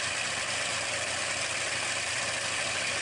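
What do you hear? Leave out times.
Bristol Hercules 14-cylinder sleeve-valve radial aircraft engine running steadily on its trailer test stand with the propeller turning.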